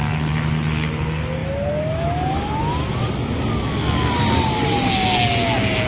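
Off-road motorbike engines running on the enduro course over a steady low hum, one engine's note rising for a couple of seconds and then falling away slowly.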